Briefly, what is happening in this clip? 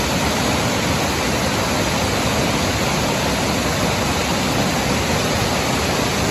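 Water pouring over small stepped stone weirs into a shallow pool: a constant, even rushing with no change in level.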